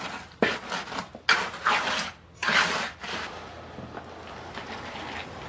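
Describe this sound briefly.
Pointed trowel scraping and pushing wet cement mix into the gaps between clay roof tiles set on edge: a long spell of dense scraping.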